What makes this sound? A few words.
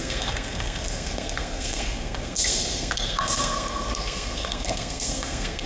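dripping water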